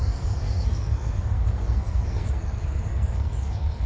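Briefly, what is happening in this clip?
Woodland ambience: a steady low rumble with small songbird calls scattered through it, high and faint.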